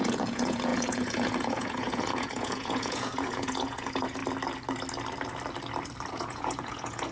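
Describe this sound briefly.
Water poured in a thin stream from a plastic pitcher into a plastic bottle, trickling and splashing into the water already inside.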